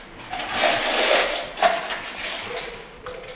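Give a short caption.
Filling a plastic piping bag with white cream in a steel tumbler.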